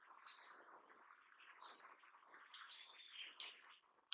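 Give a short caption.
Paradise tanager giving very high, thin calls.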